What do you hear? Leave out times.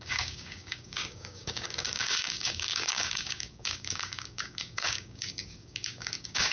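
Trading card pack wrapper being torn open and crinkled by hand.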